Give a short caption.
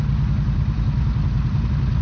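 An ATV engine running steadily under way, a constant low drone with no change in pace.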